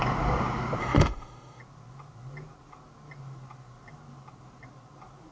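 Steady car cabin noise ends with a single loud thump about a second in, a car door being shut. After that, inside the closed, idling car, the indicator relay ticks steadily, a little under three clicks a second, the hazard or turn-signal flasher left running.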